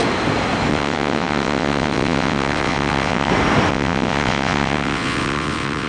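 Street traffic noise: cars driving close past, loudest about three and a half seconds in, then easing off.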